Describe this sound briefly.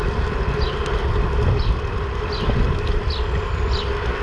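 Wind buffeting a handlebar-mounted camera microphone while riding a bike lane beside traffic, with road rumble and a steady hum.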